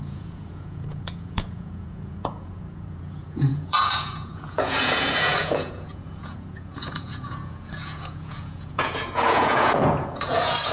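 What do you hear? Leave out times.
Wooden rolling pin rolling puri dough out on a stone rolling board: several bursts of rubbing and rolling.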